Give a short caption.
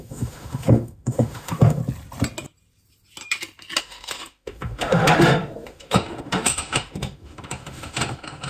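Hands kneading minced pork with salt and spices in a stainless steel bowl: an irregular run of short smacks and squishes, with the meat knocking against the bowl.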